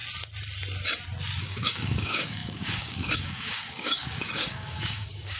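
Onions and whole spices sizzling in hot oil in a black iron wok, with a metal spatula scraping and stirring against the pan about twice a second.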